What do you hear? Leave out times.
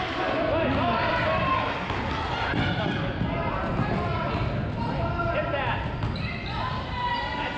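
Basketball dribbled and bouncing on a gym's hardwood court during play, with players and onlookers calling out over it in a large hall.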